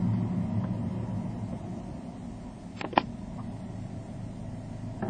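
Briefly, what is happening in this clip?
Car road and engine noise heard inside the cabin through a dashcam, a steady low hum that grows gradually quieter as the car slows.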